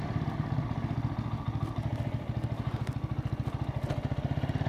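Mutt Mongrel 250's 250cc single-cylinder engine running steadily at low revs, with an even pulsing beat.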